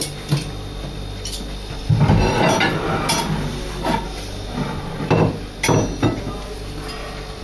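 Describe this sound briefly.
Metal roasting tray and kitchen utensils clattering on a gas cooker and countertop.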